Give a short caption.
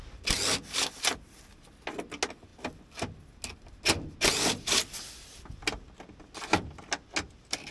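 Irregular scraping, rubbing and clunking as an old Ford truck's plastic dashboard is taken apart, with parts handled and worked loose alongside a cordless drill.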